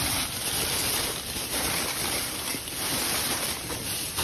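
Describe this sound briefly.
Rummaging through plastic trash bags in a dumpster: plastic rustling and crinkling with scattered knocks and thumps over a steady background hiss.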